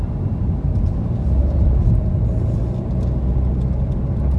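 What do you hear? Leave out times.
A car driving in city traffic, heard from inside the cabin.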